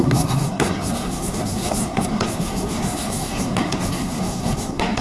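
Chalk writing on a chalkboard: faint scratching strokes, with a few light, sharp taps as the chalk meets the board.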